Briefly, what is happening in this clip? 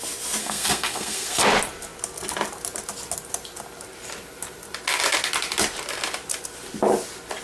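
Apples being cut by hand: scattered clicks and knocks.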